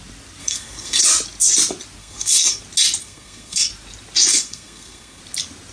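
A person eating by hand, with wet chewing and mouth smacks in a run of about seven short sounds over a few seconds, then only faint ticks.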